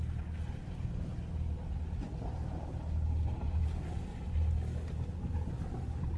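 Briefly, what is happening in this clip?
A sailboat's engine running at low speed, a steady low drone with a slight pulsing.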